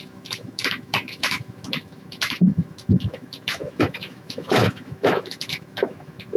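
Kittens at play on a carpeted cat tree and rug: scattered soft thumps, taps and scratches of paws and claws, with a heavier thump about two and a half seconds in.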